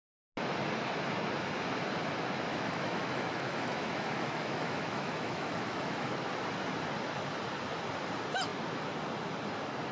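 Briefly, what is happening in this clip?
Steady rush of ocean surf mixed with wind on the microphone.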